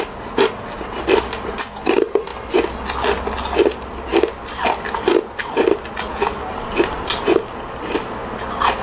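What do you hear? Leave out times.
Crushed ice being chewed, close up.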